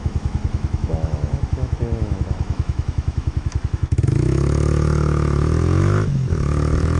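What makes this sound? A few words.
motorcycle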